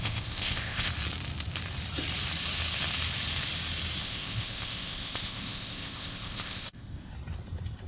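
Ribeye steak sizzling as it sears in a RidgeMonkey pan on a wood stove top: a steady hiss with fine crackle, growing louder about two seconds in. It cuts off suddenly about six and a half seconds in, leaving a much quieter low background rumble.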